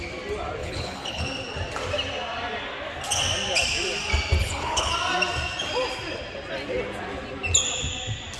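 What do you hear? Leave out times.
Badminton rallies on a wooden sports-hall floor: rackets striking shuttlecocks with sharp cracks, sneakers squeaking in short high chirps, and feet thudding on the court, all ringing in a large hall. Voices murmur beneath.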